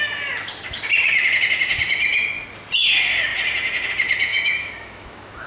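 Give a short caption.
Whistling kite calling: quieter chattering notes build up.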